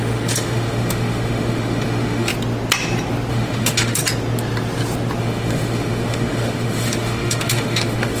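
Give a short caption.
Hand tools clicking and clinking against metal on a Paccar MX-13 engine's valve train as the rocker-arm adjusters are worked, in scattered irregular taps over a steady low hum.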